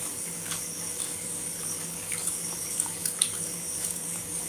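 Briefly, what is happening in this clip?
Close-up eating sounds of two people eating chicken biryani by hand: faint wet chewing and mouth smacks, with scattered sharp clicks. Underneath is a steady faint hum.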